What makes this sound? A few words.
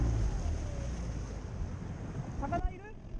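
outboard motor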